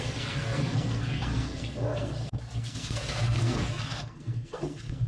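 Pan of water with roselle calyxes boiling hard, bubbling and frothing, with a low steady hum under it. It is stirred with a wooden spatula. The sound cuts out abruptly for a moment near the end.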